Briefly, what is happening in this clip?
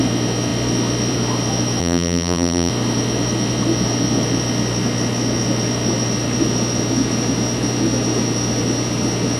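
Steady electrical hum from running aquarium equipment, with a low, fluttering wash of moving water underneath.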